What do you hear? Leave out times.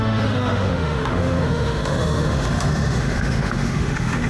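Sport motorcycle engine heard from down the runway.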